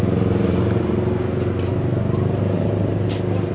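A vehicle engine idling steadily close by, with a few short sharp clicks about halfway through and near the end.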